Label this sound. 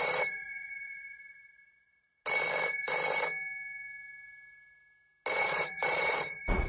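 telephone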